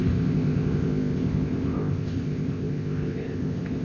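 A loud, steady low rumble with nothing above it in pitch, like a running engine heard close.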